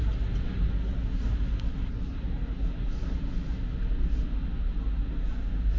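Steady low rumble of background noise, with a few sharp clicks in the first half-second.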